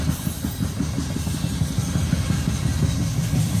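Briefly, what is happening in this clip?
Freight train of covered hopper cars rolling past close by: steady rumble and clatter of steel wheels on the rails.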